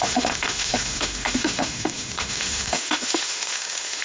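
Sliced onion and garlic sizzling in oil in an electric pot while a spatula stirs them, with frequent short clicks and scrapes of the spatula against the pot.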